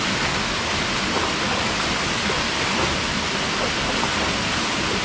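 Waterfall's water rushing steadily, an even, unbroken wash of falling water.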